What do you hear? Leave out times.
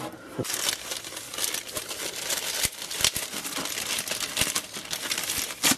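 Crinkling and rustling of the packaging around a replacement furnace control board as it is handled, with scattered small clicks and knocks.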